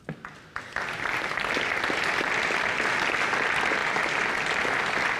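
Audience applause: a few scattered claps, then the whole crowd clapping steadily from about a second in.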